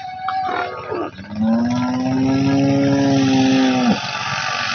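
Water buffalo bellowing: a couple of short calls, then one long, steady, low call of about two and a half seconds that ends with a drop in pitch. A steady rushing noise rises behind it partway through.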